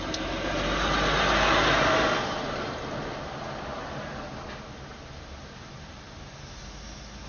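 Low steady rumble inside a car, with a swell of rushing noise that builds about half a second in, peaks and fades out by about two and a half seconds in.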